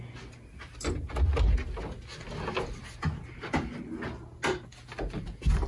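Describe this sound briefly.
Irregular knocks, bumps and clicks in a small room.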